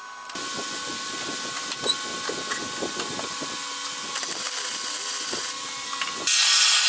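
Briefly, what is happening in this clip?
Electric arc welding on steel.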